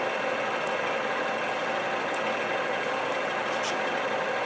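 Ajax milling machine running, its end mill cutting metal to mill out a circle of about 2.5 inches: a steady machining whir, with a faint click a little before the end.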